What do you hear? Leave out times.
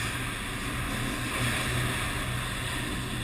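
Freight train of autorack cars rolling past: a steady rumble of wheels on the rails.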